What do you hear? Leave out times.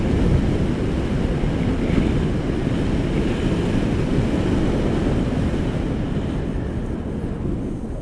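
Wind buffeting the microphone of a camera carried on a paraglider in flight.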